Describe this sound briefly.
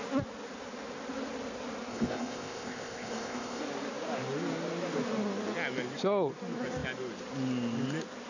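A colony of honeybees buzzing steadily over the open combs of a top-bar hive, with a few sharp knocks along the way.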